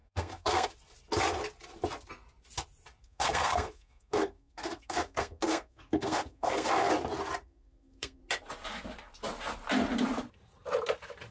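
Irregular, gritty scrapes of a trowel working a stiff mortar of small stones and red clay.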